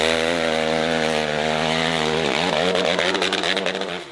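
Motorcycle engine running at high revs with a steady pitch. The pitch dips sharply about two and a half seconds in and climbs back, then the sound fades out near the end.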